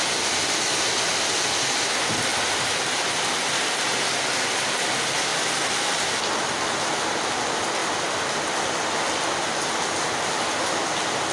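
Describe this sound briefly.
Steady rain falling, an even hiss with no other distinct sounds.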